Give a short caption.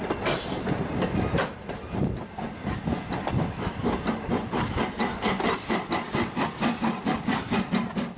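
Steam train's wooden passenger coaches rolling past at close range, their wheels clicking in a steady clickety-clack over the rail joints.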